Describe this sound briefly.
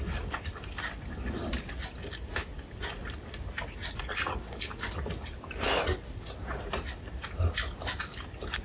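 Eating sounds: fingers mashing and mixing rice with dal on a steel plate, and chewing, with many short clicks and smacks throughout.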